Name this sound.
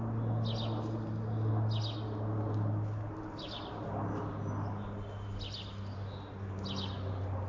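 bird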